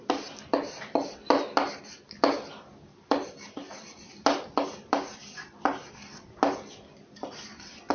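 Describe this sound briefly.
Handwriting.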